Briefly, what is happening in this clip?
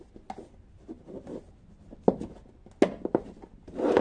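Handling noise from the panels of a small model diorama garage box being fitted together: scattered clicks, taps and light rubbing of panel against panel.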